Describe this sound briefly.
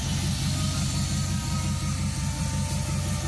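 LS3 V8 in a 2009 Chevrolet Colorado idling loudly and steadily, a deep, pulsing engine note with a faint whine above it.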